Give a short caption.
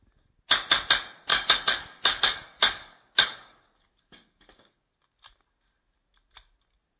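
Rapid gunfire on an IDPA stage.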